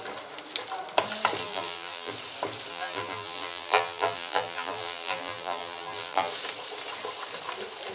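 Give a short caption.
Eggs sizzling in hot fat in a non-stick pan while a wooden spatula stirs and scrapes them into scrambled egg.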